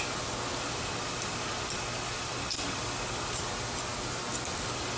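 Scattered light clicks and ticks of a small screwdriver working against a metal chainsaw carburetor as a stuck part is pried at. The loudest is a sharp double click about halfway through, all over a steady low hum.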